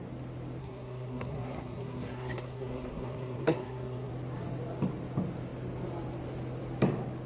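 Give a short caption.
Large knife chopping through a rohu fish into a wooden chopping block: about seven sharp, irregular chops, over a steady low hum.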